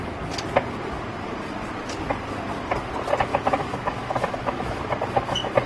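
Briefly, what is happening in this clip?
Kitchen knife chopping garlic on a wooden cutting board.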